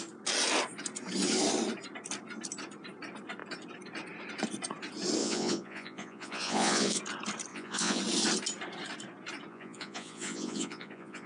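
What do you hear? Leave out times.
Brass clock movement being reassembled by hand: scattered light metallic clicks and taps as the plate is worked down over the wheel pivots.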